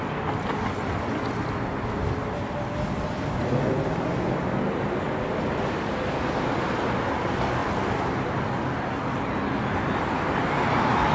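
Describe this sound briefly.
Road traffic and the rush of air heard from a moving bicycle.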